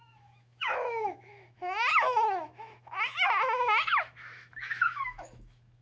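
A baby laughing hard in four high-pitched bursts, each a second or less, about a second apart.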